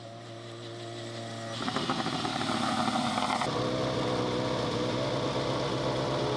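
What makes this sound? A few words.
car engine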